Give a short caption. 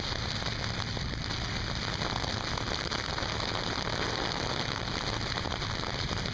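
Steady rush of wind and splashing water past a moving motorboat, with the boat's engine droning low underneath.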